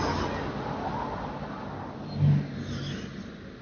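Steady rushing noise, loudest at first and fading, with a brief low murmur about two and a half seconds in.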